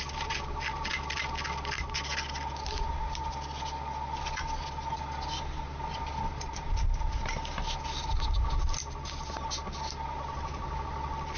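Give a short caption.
Small handling sounds of a hand-saw blade being glued into its wooden handle: scratching and rubbing as two-part epoxy is spread on the steel blade, and light clicks and taps as the handle is fitted and a pin pushed through it. A faint steady hum runs underneath.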